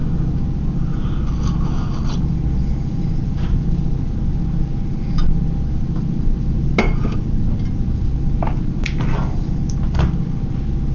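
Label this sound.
rumble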